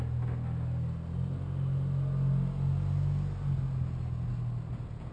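Steady low rumble of wind and road noise on a bicycle-mounted camera's microphone while riding a city bike lane, swelling a little midway.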